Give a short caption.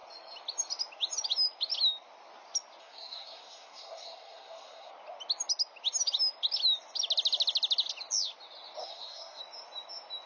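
European goldfinches twittering.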